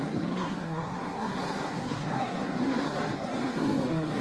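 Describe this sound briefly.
Engines of a pack of demolition-derby race cars running together, several pitches rising and falling as the cars rev around the track.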